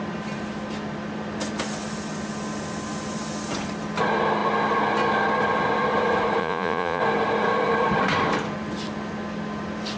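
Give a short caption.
A pneumatic tyre-changing machine fitting a tyre onto a 20-inch alloy wheel, over a steady workshop hum.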